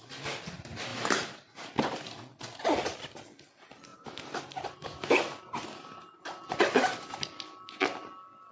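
Cardboard air fryer box being handled and turned on a tiled floor: a series of irregular rubs, scrapes and knocks.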